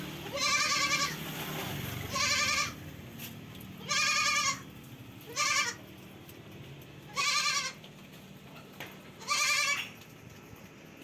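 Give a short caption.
Etawa-cross goat bleating repeatedly.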